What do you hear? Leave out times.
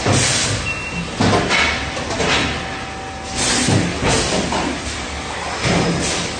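REI 22VGF cup filling and sealing machine running.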